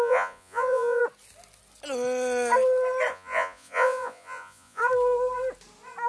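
Hunting dog baying at an armadillo burrow: about nine drawn-out, high barks in quick succession, each holding one pitch. This is the dog calling that the armadillo is holed up in the burrow.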